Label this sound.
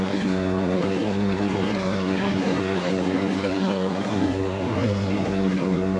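racing motorcycle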